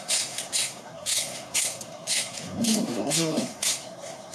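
Black pepper being shaken from a shaker into a frying pan: short rattles repeating about two or three times a second. About three seconds in comes a drawn-out low hum from a man's voice, rising in pitch.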